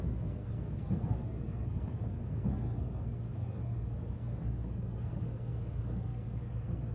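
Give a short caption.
Subway electric multiple unit running between stations, heard from inside the passenger car.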